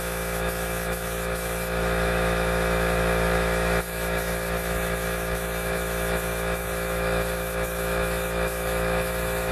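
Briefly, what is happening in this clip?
Electric paint sprayer's turbine running steadily, a motor whine under the hiss of paint spraying from the gun.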